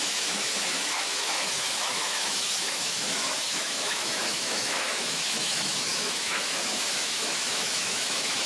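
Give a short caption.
Pressure-washer wand spraying high-pressure water over a car's bodywork: a steady hiss.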